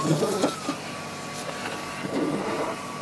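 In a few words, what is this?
vacuum cleaner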